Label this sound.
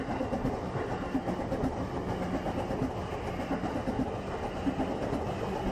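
train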